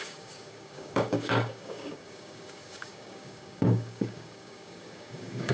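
Plastic power-tool battery packs and a cordless rivet tool being set down on a concrete floor: a series of hard knocks and clatters, the loudest about three and a half seconds in.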